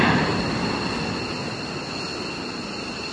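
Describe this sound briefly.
Single-engine F-35 fighter taking off on afterburner.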